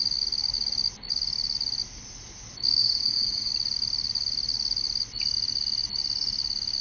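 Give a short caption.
Night insect chorus.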